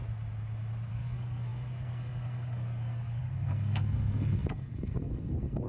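Pickup truck engine running steadily as it tows an old truck bed liner across a field. Its hum grows louder about three and a half seconds in, then drops away, leaving wind and rustling.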